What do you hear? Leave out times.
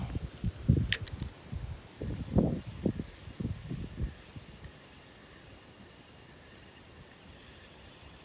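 Spinning reel being cranked, its mechanism clicking and rattling.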